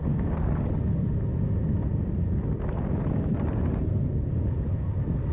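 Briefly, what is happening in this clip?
Motorcycle riding at road speed: a steady engine drone buried under heavy wind buffeting on the microphone, with short gusts coming and going.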